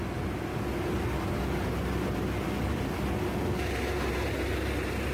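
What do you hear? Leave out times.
Inside a moving bus at highway speed.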